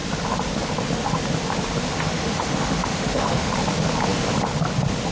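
American black bears shifting in a den: scattered soft knocks and scuffs at irregular intervals over a steady hiss.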